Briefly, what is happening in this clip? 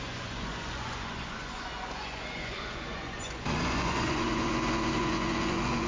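Parked emergency vehicles' diesel engines running at idle, with road noise, in several short shots cut together.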